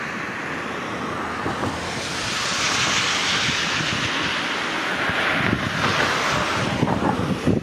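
Flowing river water, a steady hiss that swells a couple of seconds in, with wind buffeting the microphone in irregular low gusts in the second half.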